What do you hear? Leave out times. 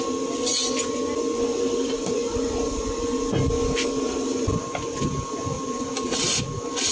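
Stick arc welder laying a series of short tack welds on sheet steel.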